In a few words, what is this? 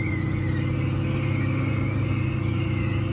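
car burnout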